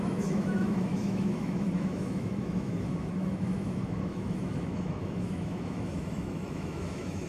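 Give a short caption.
Seoul Subway Line 3 train running between stations, heard from inside the passenger car.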